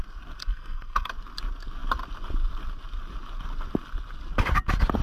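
Mountain bike riding over a gravel path: a steady low rumble of the tyres with scattered clicks and rattles from the bike jolting over the stones, a loud cluster of knocks about four seconds in.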